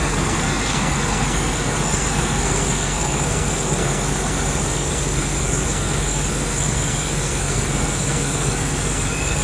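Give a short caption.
Heavy diesel engines of a Nissan Diesel dump truck and a Sumitomo crawler excavator running steadily as a low, even drone.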